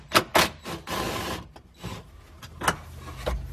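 Hand tool and plastic dash parts clicking and knocking while a bolt is worked loose behind a truck's dashboard, with a short scraping rub about half a second in. A faint low hum comes in near the end.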